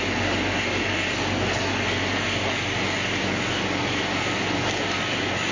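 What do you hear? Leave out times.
Packaging machinery running: a loud, steady mechanical noise with a low hum and fast clicking.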